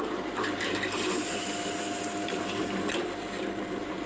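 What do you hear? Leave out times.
Drill press running a hole saw through a disc blank.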